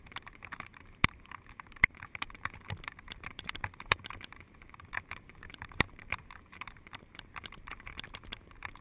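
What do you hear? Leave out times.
Bicycle rolling along a wet paved path, heard from a bike-mounted camera: a steady hiss of tyres and spray on the wet surface with frequent irregular sharp ticks and knocks.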